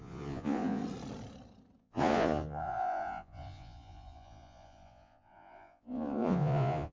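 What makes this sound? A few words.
tiger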